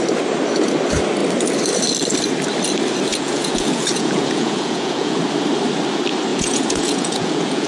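Creek water running steadily, with scattered small clicks and handling rustles close to the camera.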